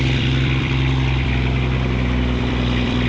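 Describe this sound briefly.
Straight-piped Detroit Diesel Series 60 inline-six in a Kenworth tractor hauling a loaded lowboy, exhaust note pulling and rising under throttle.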